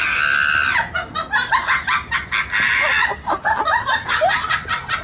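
A person's loud, high-pitched cackling laughter, drawn out and broken into rapid bursts.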